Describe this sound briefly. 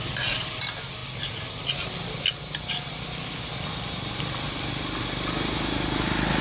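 Food frying in hot fat in a pan.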